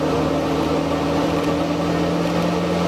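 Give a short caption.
Renault Mégane RS 250's turbocharged 2.0-litre four-cylinder engine heard from inside the cabin under hard acceleration.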